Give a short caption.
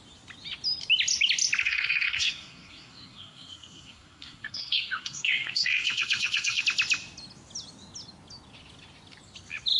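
A songbird singing.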